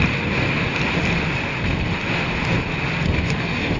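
Steady wind buffeting the action-camera microphone with water rushing under an inflatable banana boat towed at speed, a constant low rumble.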